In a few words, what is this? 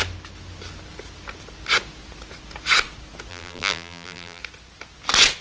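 paper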